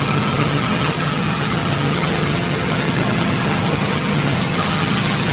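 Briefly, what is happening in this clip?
Sonalika DI-50 RX tractor's diesel engine running steadily as the tractor drives, heard from the driver's seat.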